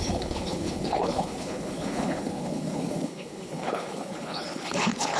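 Baitcasting reel being cranked steadily while fighting a hooked bass, a continuous mechanical whirr that eases off about three seconds in. There is a sharp click near the end.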